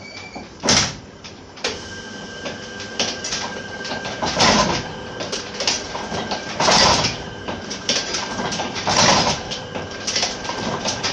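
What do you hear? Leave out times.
Fifty-year-old platen letterpress running.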